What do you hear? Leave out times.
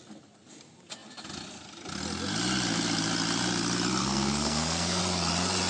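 Off-road Mahindra jeep engines revving hard under load as they churn through deep mud.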